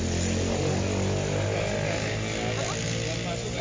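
A motor vehicle engine running loud and steady with a deep hum, swelling in the first second or two and then easing slightly, over faint voices.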